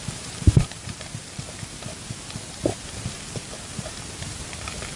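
Muffled knocks and bumps heard underwater: one loud low thump just under a second in, a weaker one near three seconds, and faint irregular knocking between.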